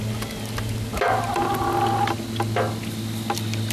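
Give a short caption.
Baitcasting reel clicking and ticking as a frog lure is cast and worked.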